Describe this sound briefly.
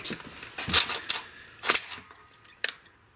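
Irregular sharp metallic clicks and clinks, about a dozen, from a cordless impact driver and its bit working a screw into a small aluminium angle bracket.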